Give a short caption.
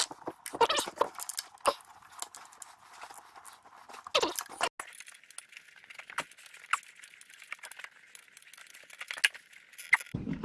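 Hand ratchet backing out the 10mm bolts of the coil-pack bracket on a 5.3 L V8's valve cover: scattered clicks and knocks.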